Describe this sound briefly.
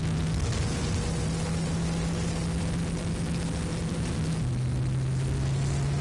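Wind rushing over the microphone of a motorcycle ridden at road speed, with the Yamaha Tracer 900 GT's inline-three engine humming steadily underneath.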